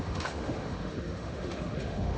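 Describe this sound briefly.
Heavy diesel engine of a crawler crane running with a steady low rumble.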